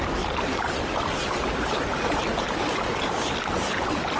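Shallow stream trickling and babbling over stones, a steady wash of small irregular splashes.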